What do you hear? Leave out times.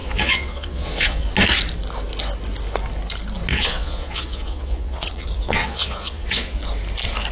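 Close-up mouth sounds of a person eating chowmein noodles and chilli chicken: chewing and biting, with irregular sharp clicks and smacks scattered throughout.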